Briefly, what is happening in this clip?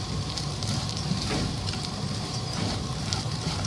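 Uncooked rice sizzling as it toasts in oil and butter in a pan, a steady sizzle with fine crackles throughout. A silicone spatula stirs through the grains so each one is coated in the fat and spices before any liquid goes in.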